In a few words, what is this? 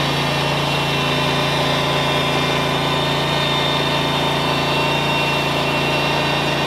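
bandsaw mill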